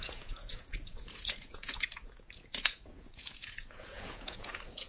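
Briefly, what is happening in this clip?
Close-up wet chewing and sucking of spicy cooked sea snails, with many small irregular clicks from the shells and toothpick being handled.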